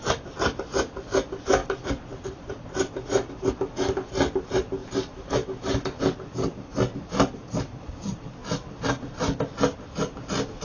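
Scissors cutting through sequin velvet fabric laid on a table: a quick, even run of snips, about four or five a second, stopping near the end.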